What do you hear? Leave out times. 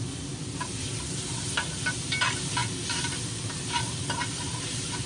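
Onions, garlic and tomato paste sizzling in a hot cast iron Dutch oven, with a spatula scraping against the bottom and sides of the pot as it is stirred.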